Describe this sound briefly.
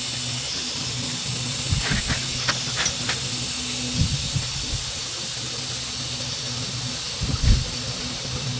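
A steady high hiss runs underneath a handful of light metallic clicks.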